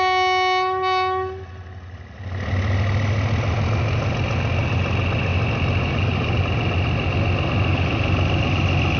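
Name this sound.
locomotive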